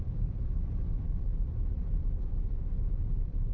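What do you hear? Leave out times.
Car cabin noise at highway speed: a steady low rumble of tyres and wind.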